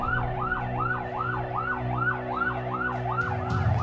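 Emergency vehicle siren in fast yelp mode, its pitch sweeping up and down about two and a half times a second, over a low engine hum.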